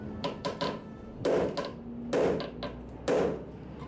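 Hammer striking a steel punch held on a broken bolt in rusty car body metal: a few light taps, then three heavy blows about a second apart.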